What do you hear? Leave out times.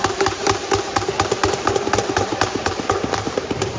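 Badminton hall sound: people's voices and squeaks of shoes on the court.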